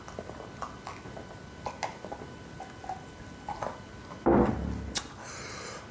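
Cola being gulped from a glass, faint swallowing clicks, then the glass set down on the table with a sudden thud, the loudest sound, just before four and a half seconds in. Near the end comes a long, breathy open-mouthed exhale after the drink.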